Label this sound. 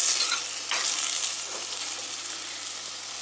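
frying food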